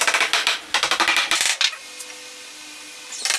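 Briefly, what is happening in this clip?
Workshop assembly sounds of a wooden chair frame: a string of sharp knocks and clicks as wooden parts are fitted and tapped together, with several short bursts of a cordless drill driving screws. A faint steady hum runs underneath.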